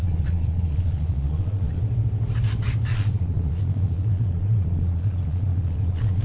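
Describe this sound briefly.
Jet boat's 6.2-litre V8 running steadily at low revs.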